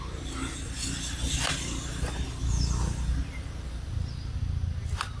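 Low steady outdoor rumble with a few short sharp clicks: one about one and a half seconds in and two close together near the end.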